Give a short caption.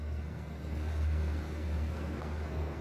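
A steady low rumble.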